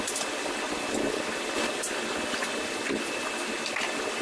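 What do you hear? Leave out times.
Scattered light metallic clicks and knocks, about a dozen at irregular intervals, as an old power-steering rack with its tie rods attached is shifted and worked out from under the van.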